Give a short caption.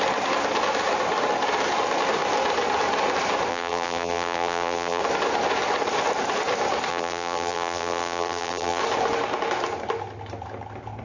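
Broken electric desk fan running with a two-blade propeller.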